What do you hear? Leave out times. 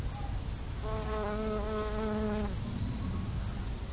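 Cricket-like insect chirping.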